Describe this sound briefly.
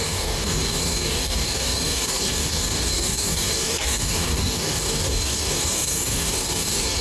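Cab noise of Southern Railway 4501, a 2-8-0 steam locomotive, under way: a steady hiss of steam over a low rumble, with a few faint ticks.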